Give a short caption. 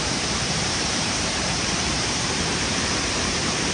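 Brown flash-flood water rushing fast through a swollen creek and streets, a steady rush of water.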